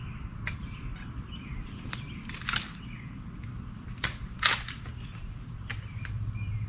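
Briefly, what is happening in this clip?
Sharp knocks and snaps from a long-handled garden tool striking the soil and debris, a handful spread through.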